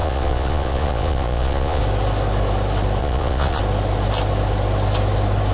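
A steady low hum, with a few faint light clicks in the second half.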